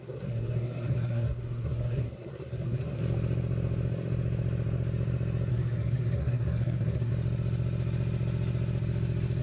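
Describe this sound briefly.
Yamaha R1's crossplane inline-four engine idling through an Akrapovic titanium slip-on exhaust.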